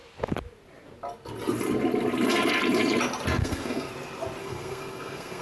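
Toilet flushing: a short click about half a second in, then rushing water that builds, peaks and settles into a steady, quieter hiss as the bowl refills.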